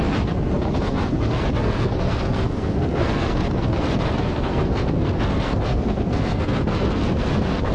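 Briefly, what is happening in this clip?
Steady wind rush on the microphone of a rider on a moving motorcycle, with the 2021 Yamaha XSR900's engine and road noise underneath.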